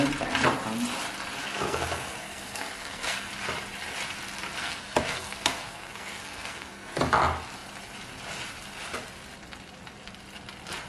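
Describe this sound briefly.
Metal serving spoon scraping and knocking against a non-stick pot and a ceramic bowl as cooked rice is dished out.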